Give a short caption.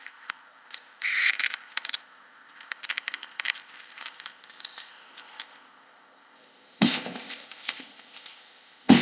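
Chopping a fallen dead tree with an axe.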